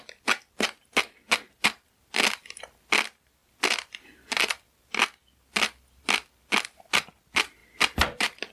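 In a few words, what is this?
mouth clicks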